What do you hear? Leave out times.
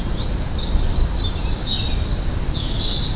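Garden songbirds calling and singing in short chirps and brief phrases, scattered throughout, over a low background rumble.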